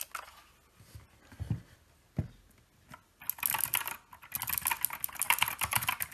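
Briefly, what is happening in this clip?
Typing on a Tezarre TK61 Pro 60% mechanical keyboard with Gateron Optical Blue clicky switches and PBT keycaps. A few single key presses come first.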